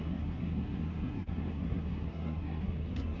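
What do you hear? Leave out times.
Farm tractor engine running steadily.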